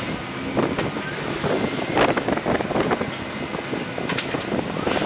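Hydraulic excavator demolishing a brick building: a steady engine rumble with several sudden crunches and knocks of debris, and wind buffeting the microphone.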